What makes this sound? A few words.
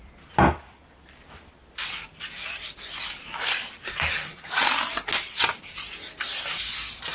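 sanding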